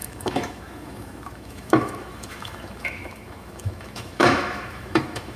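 Ladle knocking and clinking against a stainless stockpot and a bowl as soup is served, with a little liquid dripping: a handful of separate clinks, the loudest about four seconds in.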